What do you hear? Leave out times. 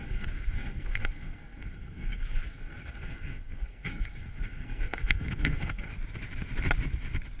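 Skis sliding and scraping over snow, with wind buffeting the microphone and scattered sharp clicks and knocks.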